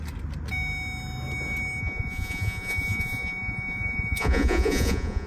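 The 2004 Honda Civic's electrical system powered up through a jumper wire at the ignition switch connector: a steady high whine comes on about half a second in, then the starter cranks briefly and loudly near the end.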